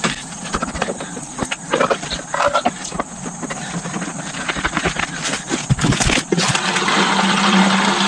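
Scattered light clicks and knocks of a red plastic gas can and its yellow spout being handled at a small engine's fuel tank, with one sharp knock about five and a half seconds in. A faint steady sound starts near the end as the spout sits in the filler.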